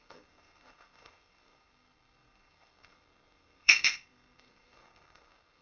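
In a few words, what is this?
clicker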